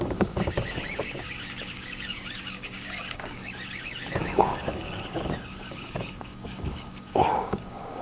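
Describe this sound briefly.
A hooked bass splashing at the surface as it is played alongside a kayak and netted, with scattered knocks of gear on the hull.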